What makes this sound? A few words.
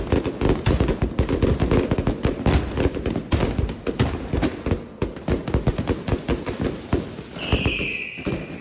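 fireworks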